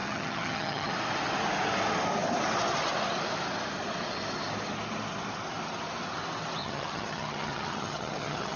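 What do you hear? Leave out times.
Street traffic sound.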